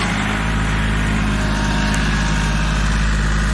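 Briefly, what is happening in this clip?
Kioti CK3510 SE tractor's three-cylinder diesel engine running steadily under load while driving a PTO-powered rotary tiller through the ground.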